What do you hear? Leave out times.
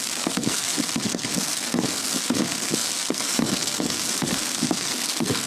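Organised Chaos 174-shot compound firework cake by Hallmark Fireworks firing rapidly.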